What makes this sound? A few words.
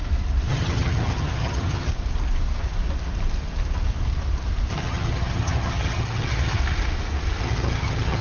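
rain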